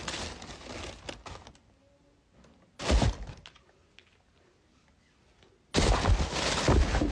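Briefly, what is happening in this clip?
Tissue paper rustling and crumpling, with knocks and thuds from handling a shoe box, in loud irregular bursts.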